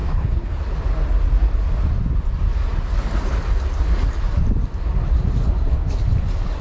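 Wind buffeting the microphone, a steady low rumble over the hiss of open sea air. A few sharp clicks come in near the end.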